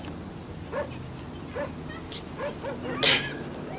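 A woman's quiet, broken whimpering sobs, a few short catches of voice, then a sharp noisy breath in near the end as she struggles to hold back tears.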